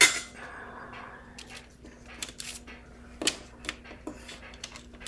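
Clear plastic rhinestone transfer tape being handled: a sharp snap just after the start, then scattered small clicks and rustles over a faint steady hum.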